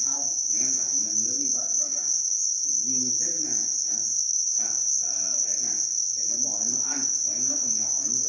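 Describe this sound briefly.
A dense chorus of farmed black crickets chirping all at once, a continuous high-pitched trill that never breaks. Indistinct talking sounds underneath it.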